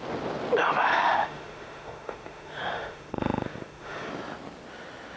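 A person breathing and sniffing close to the microphone, with a loud breath a little over half a second in. A short, fast clicking rattle comes a little past halfway.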